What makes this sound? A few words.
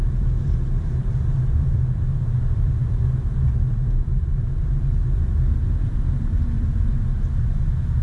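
car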